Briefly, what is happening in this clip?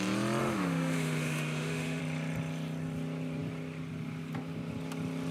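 An SUV's engine revving hard as it spins its wheels through mud and slush.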